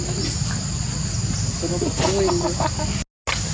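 A few short, pitched animal calls about one and a half seconds in, over a steady insect drone and low rumble. The sound drops out for a moment just before the end.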